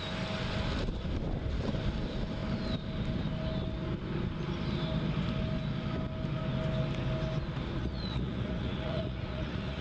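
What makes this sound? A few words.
diesel locomotive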